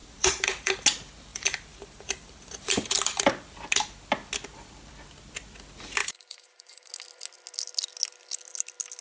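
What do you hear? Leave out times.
Snap-off utility knife blade scoring and cutting through the thin aluminium bottom of a drink can: scattered small clicks and short scrapes.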